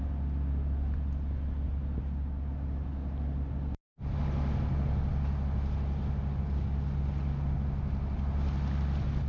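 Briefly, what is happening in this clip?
Boat engine running with a steady low hum under wind and water noise, as heard on board.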